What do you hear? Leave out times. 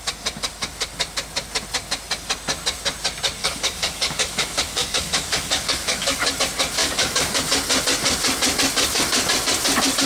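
Bure Valley Railway No. 9 Mark Timothy, a 15-inch gauge steam locomotive, approaching under power: a steady rhythm of exhaust beats that grows louder throughout.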